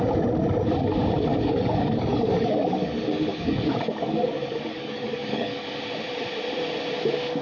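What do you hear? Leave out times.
Electric thruster motors of a homebuilt underwater ROV running, heard underwater: a steady whine at one pitch over a churning rush.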